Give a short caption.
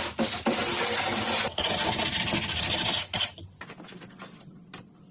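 Woodshop work sounds.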